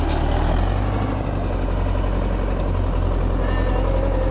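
Belarus 510 tractor's diesel engine running steadily as it pulls a potato planter through the field.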